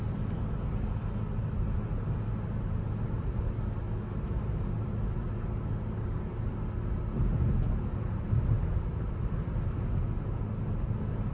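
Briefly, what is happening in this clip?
Cabin noise of a Kia Stinger driving along a street: a steady low road and engine hum, broken a few times by short low thumps.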